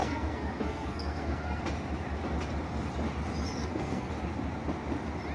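Passenger train rolling along the track, heard from beside a coach: a steady rumble of wheels on rail with irregular sharp clicks as the wheels cross rail joints and points, and a couple of faint brief squeals.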